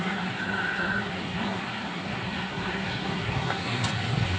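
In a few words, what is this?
vehicle engine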